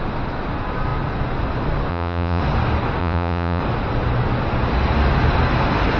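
Steady outdoor background noise, a rushing hiss over a low rumble that grows a little stronger in the second half.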